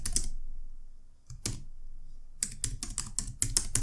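Computer keyboard typing: a quick run of keystrokes, a pause with a single stroke in the middle, then a faster, longer run near the end.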